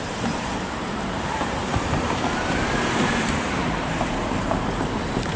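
Road traffic: cars driving past over the level crossing, a steady noise of tyres and engines.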